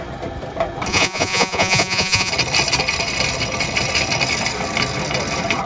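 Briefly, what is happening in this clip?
Sheet-metal work on car silencers.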